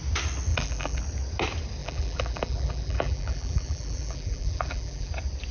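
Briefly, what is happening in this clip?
A knife and cleaver knocking against a wooden cutting board while jointing a whole raw chicken: about five sharp, separate chops.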